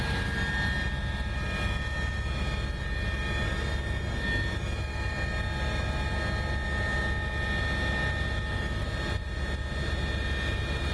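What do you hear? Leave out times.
Cabin noise of an Agusta A109S Grand twin-turbine helicopter in cruise flight: a steady high whine over a heavy low rumble.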